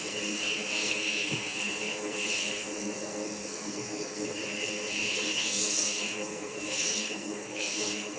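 A steady hiss, with a few soft noisy swells in the second half.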